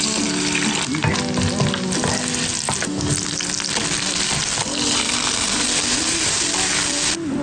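Food sizzling in hot oil in a wok as onion, bok choy, sausage and instant noodles are stir-fried, with sharp clicks and scrapes of the spatula against the wok. The sizzle drops off suddenly near the end.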